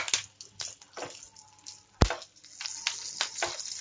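Green chillies and mustard seeds sizzling and crackling in hot oil in a frying pan as a spatula stirs them, with one sharp knock of the spatula on the pan about two seconds in.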